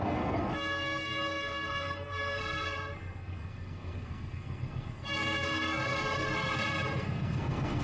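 Diesel locomotive horn, a chord of several tones, blown twice in quick succession about half a second in, then a third blast of about two seconds about five seconds in. Underneath runs the steady rumble of the oncoming train.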